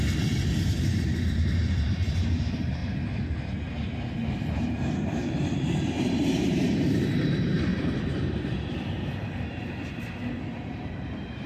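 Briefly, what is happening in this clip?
Freight cars of a mixed manifest train rolling past: steel wheels rumbling and clicking over the rail joints, the rumble swelling and easing as different cars go by.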